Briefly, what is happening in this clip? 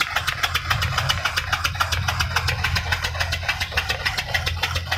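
Homemade single-cylinder steam engine with a saw-blade flywheel running.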